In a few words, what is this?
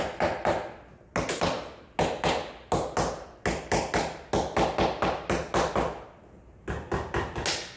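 hammer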